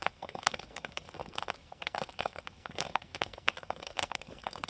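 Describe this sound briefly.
Popcorn kernels popping in hot oil in heaped iron woks on a gas stove: a dense, irregular run of sharp pops and cracks.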